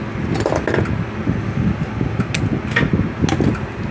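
A few light clicks and rustles of wires and hand tools being handled on a workbench, loudest about a second in, over a steady fan-like hum.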